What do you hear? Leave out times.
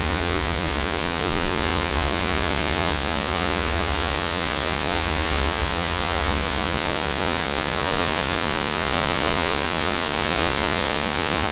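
Whitewater rapids of a mountain river rushing over rocks.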